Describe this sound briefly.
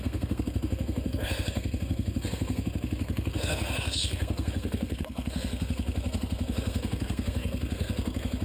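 Dirt bike engines.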